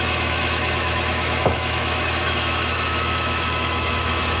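Vevor MX 400 mini lathe running with a steady hum, its chuck spinning as a bolt is parted off. One sharp metallic click with a brief ring about one and a half seconds in.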